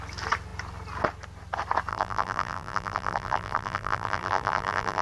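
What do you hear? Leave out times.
Wet clothes scrubbed by hand on a stone slab.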